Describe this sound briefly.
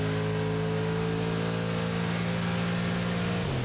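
Drag race car's engine heard from inside the cockpit, loud throughout.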